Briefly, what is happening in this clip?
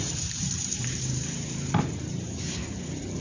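Whole chicken sizzling as it roasts in a Hanabishi electric countertop oven at 220 °C: a steady hiss over a low hum.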